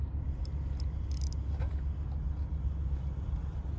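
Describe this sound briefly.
A spinning fishing reel being cranked, with a few faint light clicks, over a steady low rumble.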